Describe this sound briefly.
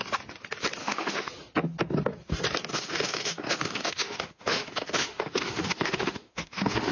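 Close-up packaging handling: a cardboard box and plastic-wrapped items crinkling, rustling and scraping as they are unpacked and tipped into a plastic storage box, with small knocks of plastic. The sound comes in short edited stretches that cut off abruptly.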